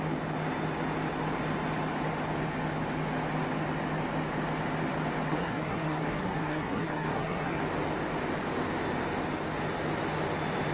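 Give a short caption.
Steady loud din of a motor ship's engine room: the diesel engines running at a constant speed under way, with a low steady hum.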